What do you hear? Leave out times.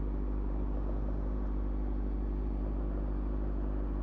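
Honda CBR600 F4i sport bike's inline-four engine running at low revs in slow traffic.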